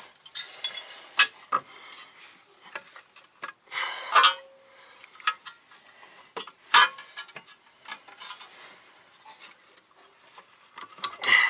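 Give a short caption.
Irregular metal clicks, clinks and scrapes of a wrench and steel suspension parts as a car's lower ball joint is worked into its spindle.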